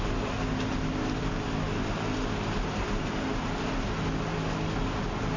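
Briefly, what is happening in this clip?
Vehicle driving slowly on a rough gravel road, heard from inside the cabin: a steady engine hum under constant road and tyre noise, with small scattered knocks.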